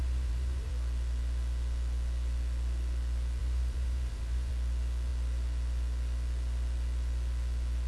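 Steady low electrical mains hum in the recording, unchanging throughout, with nothing else over it.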